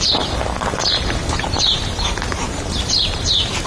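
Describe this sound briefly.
A bird chirping faintly.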